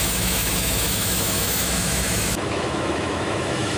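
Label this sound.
belt grinder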